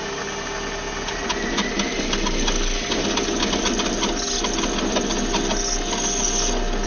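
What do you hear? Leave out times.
Small metal lathe turning a brass rod, its motor running with a steady whine.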